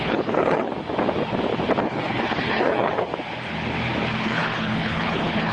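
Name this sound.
aircraft engine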